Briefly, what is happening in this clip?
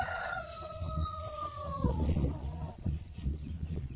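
Chickens around a feeding spot.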